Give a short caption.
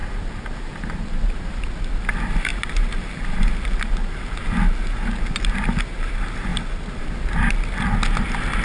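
Board edges and base sliding and carving through snow.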